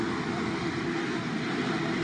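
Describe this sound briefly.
Boeing 787 airliner's twin turbofan engines at low taxi thrust as it rolls slowly past: a steady rumble and hiss with a faint steady whine.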